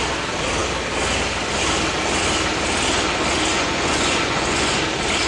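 Solis 2516 compact tractor's diesel engine running steadily.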